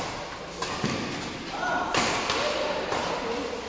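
Badminton rackets hitting a shuttlecock in a fast doubles rally: a handful of sharp smacks, the loudest a little past halfway.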